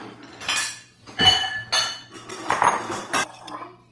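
Ceramic bowls clinking and clattering as they are handled and set down on a stone countertop: a run of sharp knocks, some leaving a short ring.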